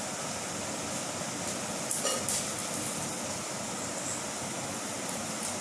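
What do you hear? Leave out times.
Steady whirring background noise, like a fan or air conditioner running.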